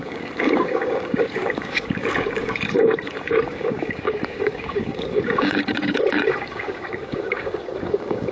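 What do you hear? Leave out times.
Water heard through a Kodak Pixpro WPZ2 waterproof camera held underwater: muffled gurgling and sloshing with many scattered small clicks and knocks.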